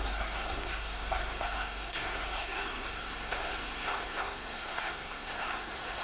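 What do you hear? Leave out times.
Plantain slices deep-frying in hot oil, a steady sizzle, with a few sharp clicks as a metal fork turns the slices in the pot.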